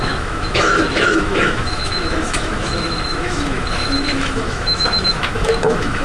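Classroom murmur of students talking quietly to each other in pairs, with no single voice standing out. A short high-pitched beep repeats about once a second throughout, and there is a single sharp knock near the end.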